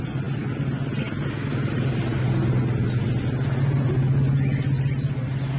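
Motor vehicle engine running close by, a steady low hum that grows louder about four seconds in.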